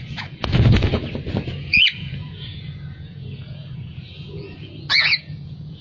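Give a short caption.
A cockatiel flutters its wings in a short burst.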